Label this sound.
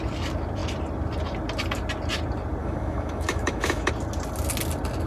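food handling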